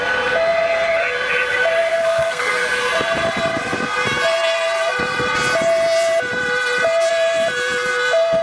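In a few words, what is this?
siren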